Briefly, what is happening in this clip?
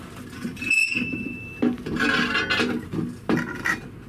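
Metal parts knocking, clinking and scraping as they are handled and worked on: many short sharp knocks, with a few brief bursts of hiss.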